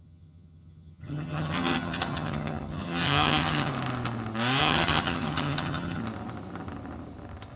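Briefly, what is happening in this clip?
BMW M4 Competition (G82) twin-turbo inline-six through a Fi Exhaust valvetronic catback with catless downpipes, valves open: idling.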